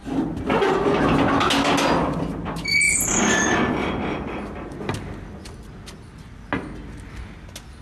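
Corrugated sheet-metal gate door being unlatched and pulled open: a metal scraping and rattling for about two seconds, then a short hinge squeal around three seconds in as the door swings. One sharp tap comes near seven seconds.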